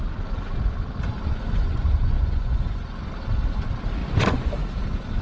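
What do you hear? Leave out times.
Steady low rumble of the idling boat engine.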